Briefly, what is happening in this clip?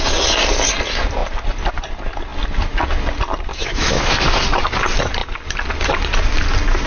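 Close-miked wet chewing and lip smacking of soft, sticky braised pork intestines, a dense run of small clicks.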